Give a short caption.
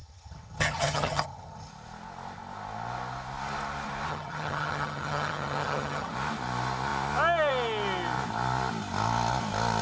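Enduro dirt bike engines revving up and down hard as the bikes climb a steep, loose forest slope, the pitch rising and falling with each burst of throttle.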